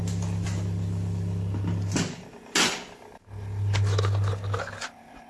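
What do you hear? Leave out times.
Washing-machine drain pump motor, run dry straight off mains power, humming steadily.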